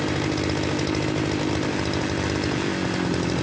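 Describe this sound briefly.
Makita MEM302 brush cutter's 36 mm-bore engine running steadily while its carburetor screw is turned with a screwdriver.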